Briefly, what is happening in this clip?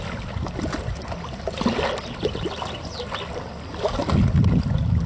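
Water trickling and splashing at the shoreline, with small crackling ticks.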